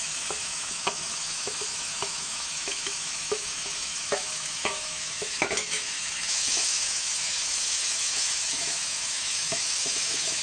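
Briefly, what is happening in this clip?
Sauce sizzling in a non-stick frying pan while a spatula stirs and taps against the pan in scattered clicks.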